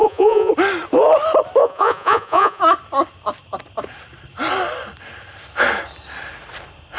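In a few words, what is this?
human breathing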